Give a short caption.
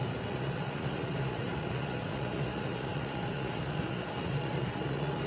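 CO2 laser cutter running while it cuts through thick foam: a steady machine whir with a low hum and a few faint high steady tones.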